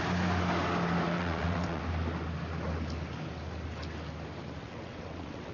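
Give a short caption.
Steady rain falling on a street.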